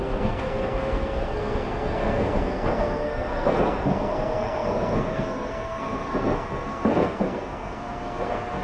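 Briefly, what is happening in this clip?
Toyo IGBT-VVVF inverter and traction motors of a Nagoya Subway N3000 train whining as it accelerates, heard from inside the car.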